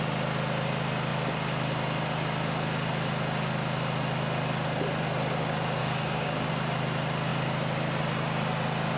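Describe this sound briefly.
Engine of a Toro stand-on machine running steadily as it drives slowly forward, an even drone with no change in speed.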